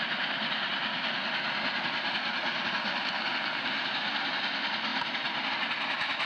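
Passenger train running behind Union Pacific's 4-6-6-4 Challenger steam locomotive 3985, heard from aboard: a steady rushing noise of the cars rolling on the rails, with a faint regular pulse.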